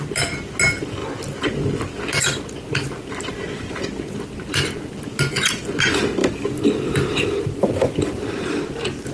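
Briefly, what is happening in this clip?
Cutlery clinking and scraping against a dish as salad is eaten, in irregular sharp clicks.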